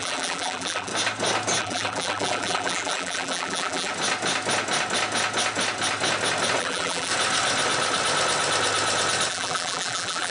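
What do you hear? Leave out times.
A portable generator's small engine, fuelled with hydrogen and with its exhaust recirculated into the intake, starts and runs with a fast, even firing beat. It stumbles briefly just after catching.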